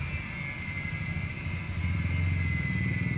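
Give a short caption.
A motor vehicle passing on the wet street.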